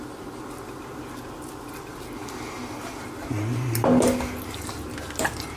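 Kitchenware knocking off camera: a short cluster of sharp clinks with a brief ring about three and a half seconds in, then a single click about a second later, over quiet room tone.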